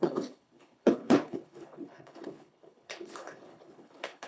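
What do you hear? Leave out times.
Irregular clicks, taps and clatter of small metal parts and hand tools being handled and set down on a tabletop while an old amplifier's transformers, tube sockets and wiring are taken apart.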